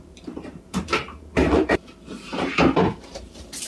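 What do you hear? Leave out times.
Plastic storage bins and the things in them knocking and clattering as they are lifted, moved and set down on pantry shelves: a string of separate knocks.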